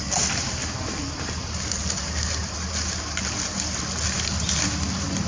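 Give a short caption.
Dry leaves crackling and snapping under long-tailed macaques moving on a leaf-littered forest floor.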